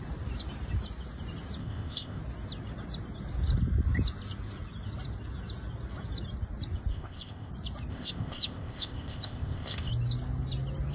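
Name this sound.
chick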